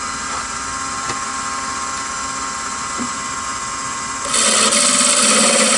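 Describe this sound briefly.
Nova wood lathe starting up and running with a steady hum and whine.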